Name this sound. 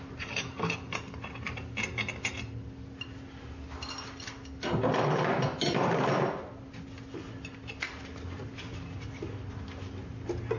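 air blow gun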